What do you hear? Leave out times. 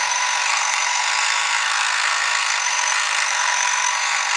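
Home embroidery machine stitching, a steady mechanical whir with a high whine that switches back and forth between two pitches.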